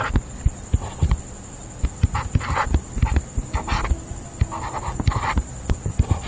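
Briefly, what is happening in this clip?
Irregular clicks and taps from handwriting input on a computer while digits are written on screen, mixed with short breathy hisses, over a steady high-pitched electrical whine.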